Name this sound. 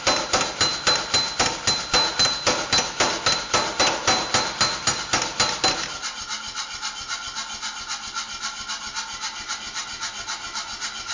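hammer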